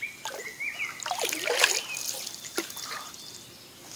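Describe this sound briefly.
Canoe paddle strokes dipping into calm lake water, with water trickling and dripping off the paddle at irregular intervals. A small bird chirps in quick repeated notes behind it.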